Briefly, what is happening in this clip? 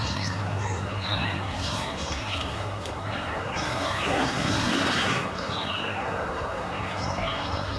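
Birds chirping and singing, with a few sharp knocks as sticks are loaded into a small metal wood-burning camp stove.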